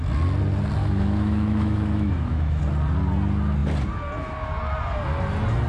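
Demolition derby car engines revving hard, their pitch rising and falling repeatedly, with one sharp bang about three and a half seconds in.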